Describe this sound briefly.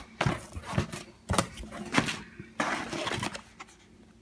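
A cardboard box being opened by hand and the packaging inside handled.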